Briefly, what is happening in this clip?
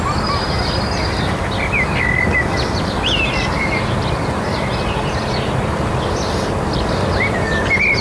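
Open-air background noise with small birds chirping and singing at intervals.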